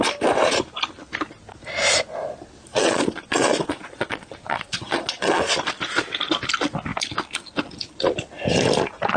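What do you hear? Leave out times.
Repeated loud slurping of thick potato noodles and spicy soup, short slurps at uneven intervals, with quieter chewing in between.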